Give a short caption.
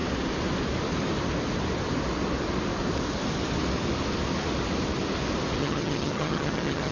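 Loud, steady rush of a mountain stream's whitewater cascade tumbling over boulders.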